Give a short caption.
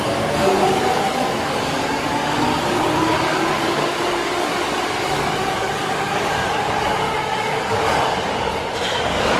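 Tokyo Metro Marunouchi Line 02 series subway train in an underground station: a low running rumble.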